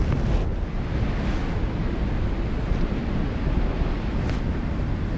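Airflow buffeting an action camera's microphone during a paraglider flight: a steady, loud rushing wind noise.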